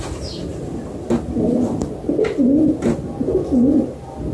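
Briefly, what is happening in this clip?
Dove cooing.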